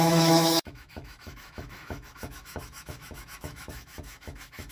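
Electric orbital sander running with a steady hum, cut off abruptly under a second in. Then a hand rubbing back and forth across the bare sanded wooden tabletop in quick, even strokes, about five a second, much quieter than the sander.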